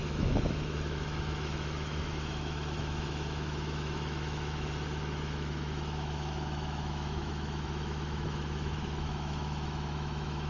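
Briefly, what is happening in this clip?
Steady drone of a vehicle's engine on the move.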